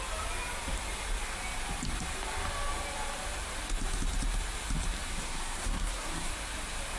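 Typing on a computer keyboard: scattered separate key clicks, with a quicker run of keystrokes about three and a half to four and a half seconds in.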